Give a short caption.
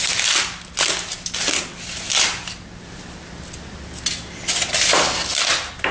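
Aluminium foil crinkling in irregular bursts as it is unwrapped by hand.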